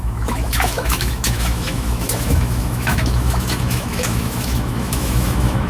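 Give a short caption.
Water splashing and dripping as a landed fish thrashes in a landing net at the water's edge: a run of irregular sharp splashes and drips.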